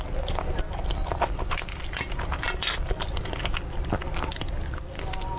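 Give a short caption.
Close-miked mouth sounds of someone biting into and chewing soft pastries, including a taro-paste egg tart, with many small wet clicks and smacks throughout.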